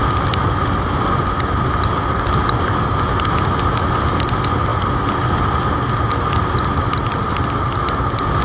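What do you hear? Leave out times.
Benelli TNT25's single-cylinder engine held at a steady highway cruise of about 130 km/h, under heavy wind rush on the microphone and tyre noise on a wet road; its pitch stays constant throughout.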